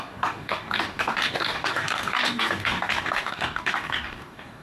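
Small audience clapping, thinning out and dying away after about four seconds.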